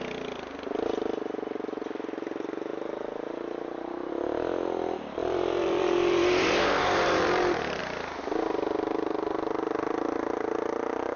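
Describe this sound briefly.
Honda 400EX sport quad's single-cylinder four-stroke engine being ridden hard: it revs up and falls back again and again, with short throttle-off dips and spells held at steady revs.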